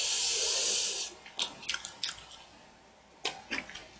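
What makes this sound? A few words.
eating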